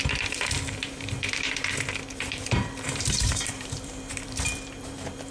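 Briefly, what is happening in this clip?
Ground nuts, almonds, raisins, candied peel and oats being tipped from a bowl into a pot: irregular rattles, rustles and small knocks of the dry mix and the dishes.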